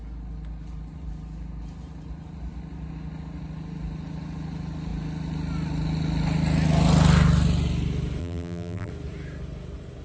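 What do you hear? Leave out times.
Two motor vehicles passing by one after the other, each engine rising and fading.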